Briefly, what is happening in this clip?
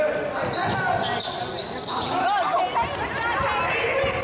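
Basketball game on a gym's hardwood court: a ball dribbling and bouncing on the floor, mixed with players and spectators calling out, in an echoing hall.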